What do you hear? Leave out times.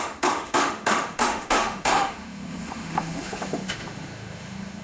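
Small hammer nailing a plywood joint.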